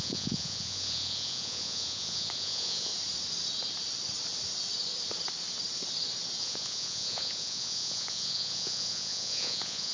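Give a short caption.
Steady, high-pitched insect chorus.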